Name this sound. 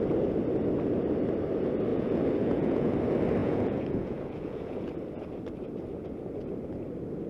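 wind and surf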